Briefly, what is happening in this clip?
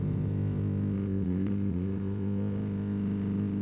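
1985 Mazda T3500 truck's naturally aspirated engine, heard from inside the cab, pulling with slowly rising revs.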